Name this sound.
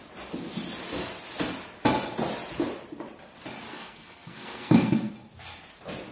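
styrofoam packaging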